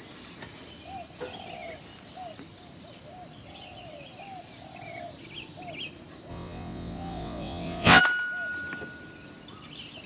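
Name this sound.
air rifle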